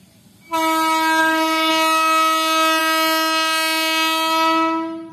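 Horn of an Indian Railways WAG12B electric locomotive: one long, steady blast of about four and a half seconds, starting just under a second in and stopping near the end.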